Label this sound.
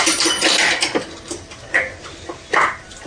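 kitchen utensils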